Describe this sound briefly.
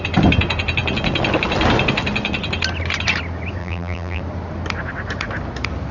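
Rapid mechanical ratcheting clicks.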